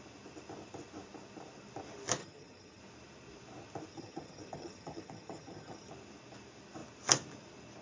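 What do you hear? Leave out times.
Pen writing on paper, a faint scratching in short strokes.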